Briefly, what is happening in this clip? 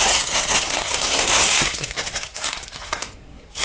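Crinkling plastic: a clear plastic bag being handled and emptied, and small sealed plastic packets of round diamond-painting drills being shuffled together by hand.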